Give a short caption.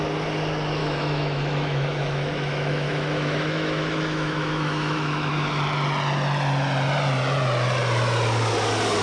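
Semi truck diesel engines under full load pulling a weight-transfer sled, one pull after another.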